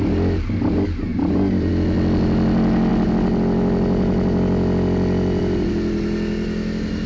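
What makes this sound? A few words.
motorcycle engine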